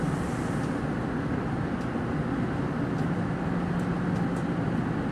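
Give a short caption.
Inside an MBTA Green Line light-rail car running on the rails.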